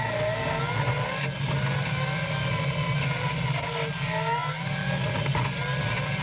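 Caterpillar 297C compact track loader's diesel engine running steadily under load while driving its 5-foot hydraulic brush cutter into thick brush, with a whine above the engine note that rises and falls.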